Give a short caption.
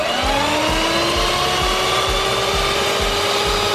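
A few knocks.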